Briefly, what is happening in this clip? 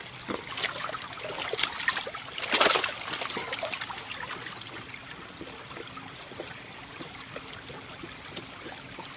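Shallow rain-fed stream trickling steadily over concrete and rocks, with scattered splashes and knocks as a dog wades and works at a large waterlogged log.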